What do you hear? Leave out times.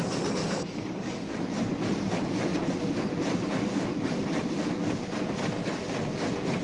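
Steam train running along the track, its wheels clicking over the rail joints in a steady rumble.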